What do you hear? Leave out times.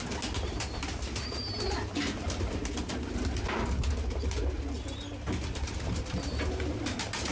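A flock of domestic pigeons cooing steadily, with wing flaps and runs of short, high chirps.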